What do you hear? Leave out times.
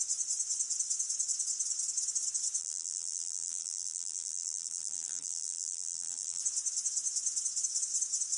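Daytime insect chorus of a South American tropical forest: a loud, steady, high-pitched buzzing drone with a fast pulsing texture.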